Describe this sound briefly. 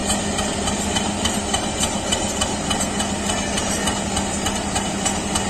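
WDS6 diesel shunting locomotive's ALCO-design diesel engine running steadily at low throttle with a strong, even hum, as the locomotive slowly approaches while shunting a single LHB coach.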